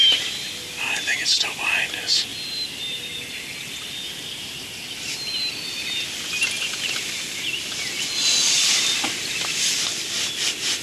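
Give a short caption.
Small songbirds calling in short chirps over a faint outdoor background, with a few sharper chirps.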